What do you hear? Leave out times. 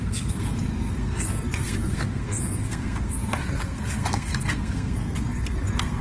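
Steady low rumble of outdoor background noise, with faint high-pitched falling chirps and a few scattered clicks.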